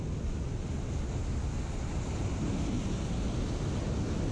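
Ocean surf breaking and washing against jetty boulders, with wind rumbling on the microphone.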